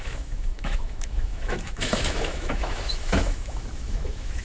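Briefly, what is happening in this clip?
Wind buffeting the microphone on a small boat at sea, a steady low rumble.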